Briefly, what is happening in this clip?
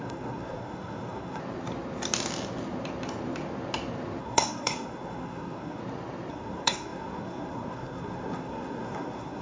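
A dozen or so sharp little metal clicks and taps, irregularly spaced, from a small screwdriver backing out the four screws of a laptop hard drive's metal mounting bracket.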